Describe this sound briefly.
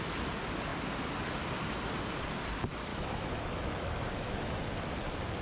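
Whitewater rapid rushing loudly and steadily around a kayak.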